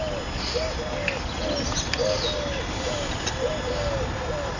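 A bird calling in a steady run of short, low, arching notes, two or three a second, over a low background rumble.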